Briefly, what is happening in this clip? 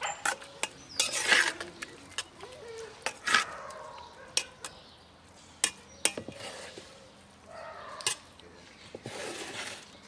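A metal skimmer clinking and scraping against a stainless steel colander and an aluminium pot as drained rice is ladled out.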